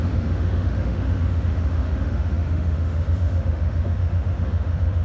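Amtrak passenger train rolling slowly past, its cars making a steady low rumble on the rails.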